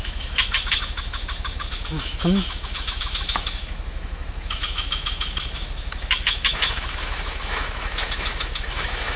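Insects calling: a steady high-pitched drone, broken a few times by short bursts of rapid chirping pulses. A brief low murmur of a voice comes about two seconds in.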